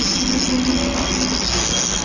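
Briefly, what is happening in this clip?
Spinning reel being cranked steadily, a mechanical whirring with a few light clicks, as a spoon lure is retrieved on an ultralight trout rod.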